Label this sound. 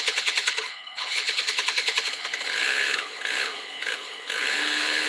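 railroad crossing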